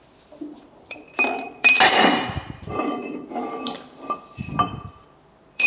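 Heavy steel press tooling handled on a steel press table: one loud metal clank a little over one and a half seconds in that rings on briefly, followed by several lighter knocks and clinks of steel on steel.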